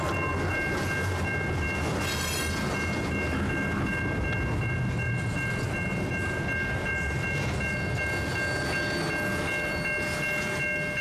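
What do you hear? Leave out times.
Double-stack container freight cars rolling past a level crossing: a steady rumble and clatter of steel wheels on the rails. The crossing's warning bell rings steadily over it throughout.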